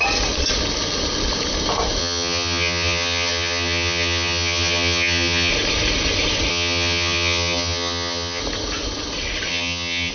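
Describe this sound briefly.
Sweet-and-sour sauce with ginger and garlic simmering in a stainless steel pot: a faint, steady bubbling hiss. A metal spoon stirs in starch water to thicken it and clinks lightly against the pot a few times.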